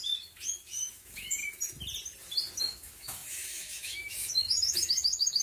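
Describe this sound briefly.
Canaries chirping and twittering in short, quick notes.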